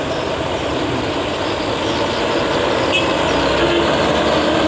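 Diesel dump truck engines running on a rough dirt road, the sound slowly growing louder as a truck comes closer. A short sharp click about three seconds in.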